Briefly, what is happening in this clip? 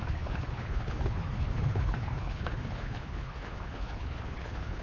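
Heavy rain drumming steadily on a canvas tent, with many separate drop hits.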